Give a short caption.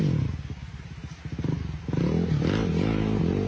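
Quad (ATV) engine revving hard and rising and falling in pitch as it churns through mud. After a sudden cut, a sport quad stuck in deep mud is revved in short repeated bursts while its wheels spin and men push it.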